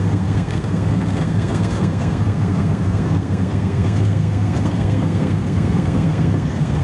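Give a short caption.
1200 cc air-cooled Volkswagen flat-four engine running steadily as a low rumble, heard from inside the car as it drives on a wet road.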